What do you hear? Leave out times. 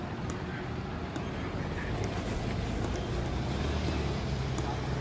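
Open-air field ambience: a steady low rumble of wind and distant traffic with faint, indistinct voices of players, and a few light clicks.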